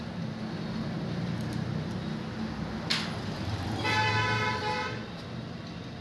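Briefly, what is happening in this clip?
Motor vehicle engines running steadily.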